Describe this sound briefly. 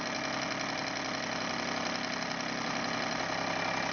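John Deere 955 compact tractor's three-cylinder diesel engine running steadily while the front loader is lowered to the ground.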